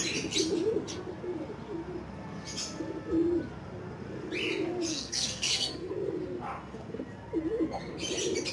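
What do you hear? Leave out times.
Racing pigeons cooing over and over, low wavering calls, with short sharp higher-pitched sounds now and then in between.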